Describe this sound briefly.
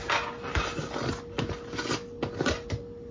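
Sharp knocks and clatter of a plastic jar of garlic paste being handled and opened, with a metal spoon clinking and scraping inside it.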